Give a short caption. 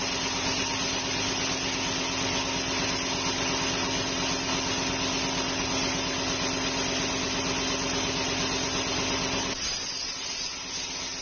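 Band sawmill blade running through a rengas log: a steady hiss over the machine's hum.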